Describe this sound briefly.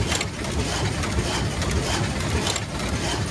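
1979 Bobst SP102E automatic platen die cutter running steadily while feeding and cutting carton stock.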